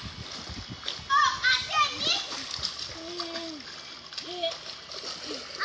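Water splashing in a swimming pool, loudest right at the start, with children's high voices calling out over it.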